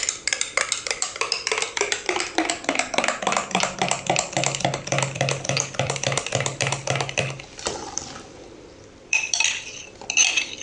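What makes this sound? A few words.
mixing bowl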